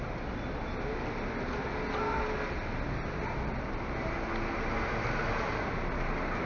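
Street traffic: a steady wash of car engines and tyre noise, swelling briefly near the end.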